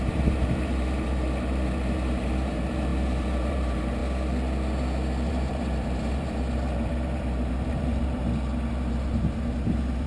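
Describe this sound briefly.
Compact tractor's engine running steadily while its front-end loader bucket digs into dirt.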